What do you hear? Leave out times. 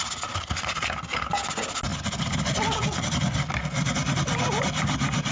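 Stiff bristle scrub brush scrubbing rusty metal rifle parts in a basin of water. A few light knocks and splashes first.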